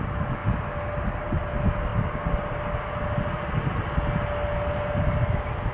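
Distant jet airliner on approach: a steady engine hum with one held whine, under gusts of wind buffeting the microphone. Faint bird chirps come and go.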